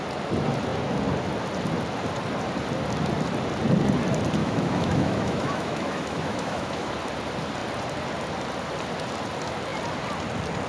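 Heavy rain falling on wet stone paving close to the microphone, a steady hiss of drops. A few low rumbling swells rise and fade, the strongest about four seconds in.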